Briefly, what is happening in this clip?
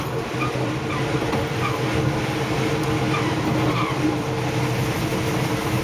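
Train running along the rails, heard from on board.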